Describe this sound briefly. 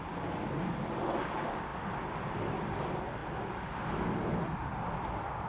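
Gulfstream G650ER business jet climbing out after takeoff, its two Rolls-Royce BR725 turbofans giving a loud jet roar with a strong whine.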